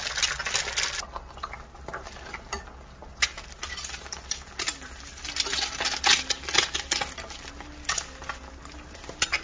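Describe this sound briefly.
Eggs frying in a square stainless steel pan.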